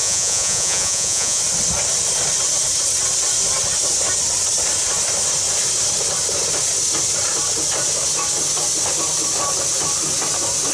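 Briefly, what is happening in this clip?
Steam locomotive passing with its passenger train: a steady high hiss over a low rumble of the train on the rails.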